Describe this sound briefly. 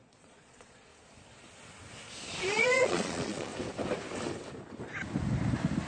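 Plastic sled sliding down snow toward the microphone.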